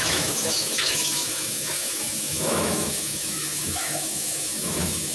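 A steady hiss with a few faint knocks, one near the start, one about half a second in and one about two and a half seconds in.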